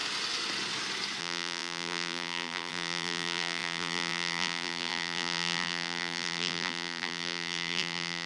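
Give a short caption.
Suzuki Samurai crawling slowly over a rutted dirt trail, its engine running steadily under the crunch of its tyres on dirt and rock, with scattered sharp clicks of stones.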